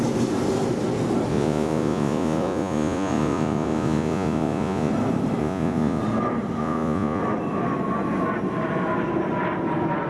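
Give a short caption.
Long JR Kyushu 415-series electric train pulling out of the station and running on past the platform: steady wheel-on-rail and motor noise as the cars go by.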